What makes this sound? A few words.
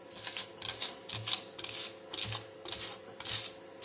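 knife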